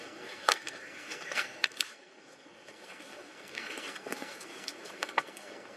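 Outdoor background noise with scattered sharp clicks and rustles, several in quick pairs, the loudest about five seconds in.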